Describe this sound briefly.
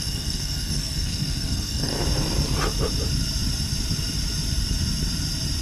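Portable butane gas stove burner hissing steadily.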